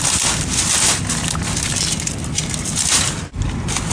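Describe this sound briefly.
Dry cattail stalks rustling and crackling close to the microphone as they are pushed and packed by hand to block off the top of a mink trap set.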